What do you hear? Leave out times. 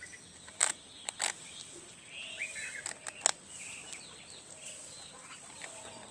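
Birds chirping in the background, with scattered sharp crunches from an animal biting and chewing hard toast. A faint steady high-pitched whine runs underneath.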